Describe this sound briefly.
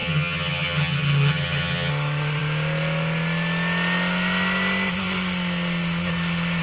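Formula 2000 open-wheel race car's engine running hard at race speed, heard from an onboard camera with wind rushing past.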